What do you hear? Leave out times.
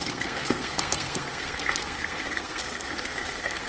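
Hot masala curry base bubbling wetly in a steel pot as raw chicken pieces are tipped in from a bowl.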